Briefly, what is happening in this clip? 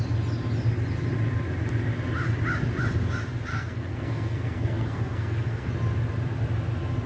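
A distant diesel freight locomotive running steadily, a low rumble throughout.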